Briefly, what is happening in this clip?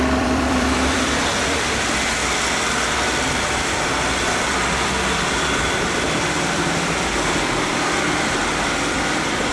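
Diesel excavator and dump truck engines running, idling and working, with no speech.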